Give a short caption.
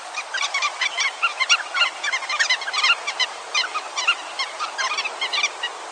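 Many wetland birds calling at once.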